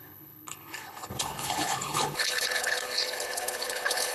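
Close-miked mukbang eating sounds: wet chewing and lip smacking. There is a sharp click about one and a half seconds in, and a faint steady hum comes in about halfway through.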